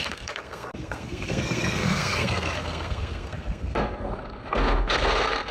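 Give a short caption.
Hundreds of marbles, bouncy balls and gel beads clattering and rolling down wooden pegboard marble-run slopes.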